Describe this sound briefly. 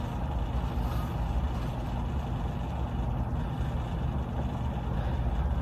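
Steady low rumble of room background noise, with no distinct events.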